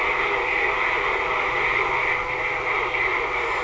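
Texas Ranger TR-696F CB radio's speaker putting out steady static and band noise on channel 6 during skip conditions, with a faint steady tone running under the hiss.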